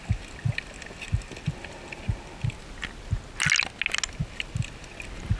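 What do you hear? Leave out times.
Underwater sound picked up through a sealed underwater camera housing while snorkeling.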